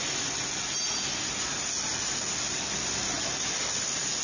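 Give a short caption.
Spool winding machine running steadily as it winds PET film onto a core under a pressure roller: a steady high hiss over a low machine hum.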